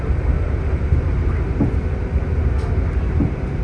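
Steady low rumble of a city bus in motion, engine and tyre noise heard from inside the passenger cabin, with a few faint knocks.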